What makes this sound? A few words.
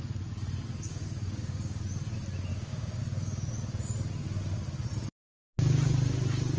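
engine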